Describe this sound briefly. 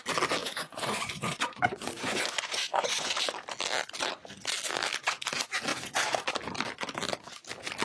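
Inflated latex 260 twisting balloons rubbing and crinkling under the hands as one balloon's nozzle is worked into a pinch twist in another, a dense, irregular run of rustling and sharp little crackles.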